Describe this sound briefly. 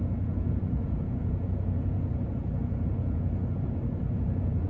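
1993 Ford Bronco Eddie Bauer's engine fast-idling steadily at about 1,300 rpm on a cold start, heard from inside the cab as a low, even running sound.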